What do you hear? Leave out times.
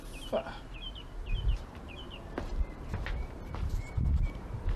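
Small birds chirping.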